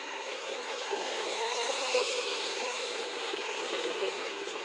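JR West 207 series electric train pulling in along the platform and slowing to a stop. Wheel-and-rail noise with a motor whine that drifts slowly lower as it brakes.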